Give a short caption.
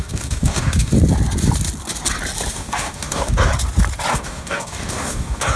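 Two young dogs play-fighting.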